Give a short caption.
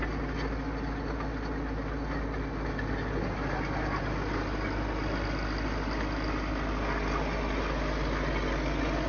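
Caterpillar D4E crawler dozer's diesel engine idling steadily.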